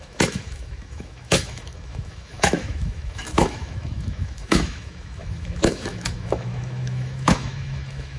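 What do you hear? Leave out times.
Axe splitting firewood rounds.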